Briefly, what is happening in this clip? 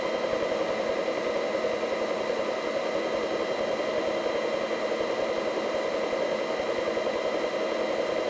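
Helicopter in flight: a steady turbine whine with a constant high-pitched tone over a dense rushing noise of rotor and airflow, unchanging at cruise.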